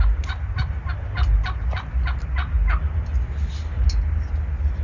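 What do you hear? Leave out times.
Domestic turkeys gobbling: runs of rapid rattling notes.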